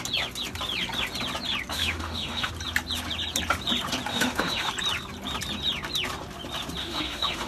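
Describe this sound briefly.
A flock of young chickens peeping on and on, many short falling chirps overlapping, with a single knock late on.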